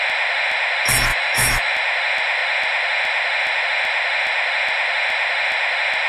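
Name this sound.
static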